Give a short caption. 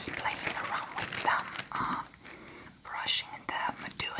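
Close-up, unintelligible ASMR whispering.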